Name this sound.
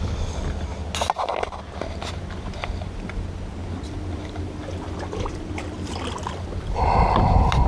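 trolling motor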